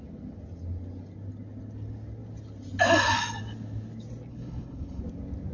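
Steady low road and engine hum inside a moving pickup truck's cabin, with a woman's short, loud, breathy gasp about three seconds in.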